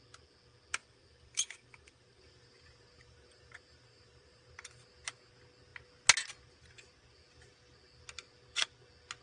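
Scissors snipping through thin aluminum sheet cut from a drink bottle: a handful of short, sharp clicks and crunches at uneven intervals, the loudest about six seconds in.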